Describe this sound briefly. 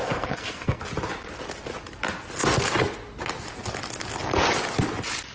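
Plastic wrapping crinkling and rustling as a wrapped multipack is handled and packed into a clear plastic organizer bin.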